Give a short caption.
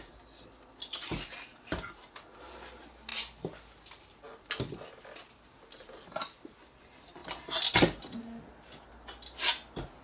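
Irregular knocks and clatter of a plasma TV power supply circuit board being turned over and set down on a workbench.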